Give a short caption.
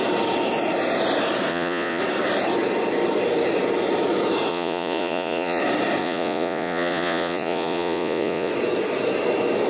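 Handheld hair dryer blowing steadily, a loud airy rush that swells and eases several times.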